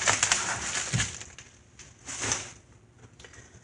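Rustling and handling noise, a few short scuffs and rustles, as cardboard boxes and packaging are moved about.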